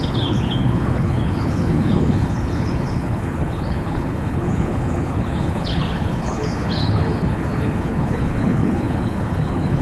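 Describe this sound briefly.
Birds chirping in short scattered calls over a steady low rumble that slowly grows louder.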